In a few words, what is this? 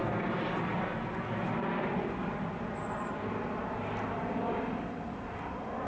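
engine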